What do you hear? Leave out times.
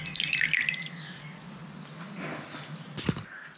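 Oat biscuit dunked into a mug of tea.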